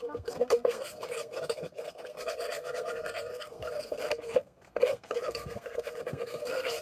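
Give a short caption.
Spoon stirring and scraping around a bowl of tonkatsu batter mix.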